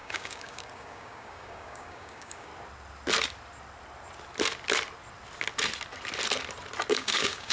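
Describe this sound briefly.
Crackling and sharp clicks from a Skittles packet being handled and Skittles being eaten.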